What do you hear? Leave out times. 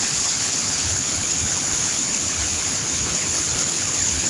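Water rushing steadily over a reservoir's masonry spillway, which is overflowing after heavy rain.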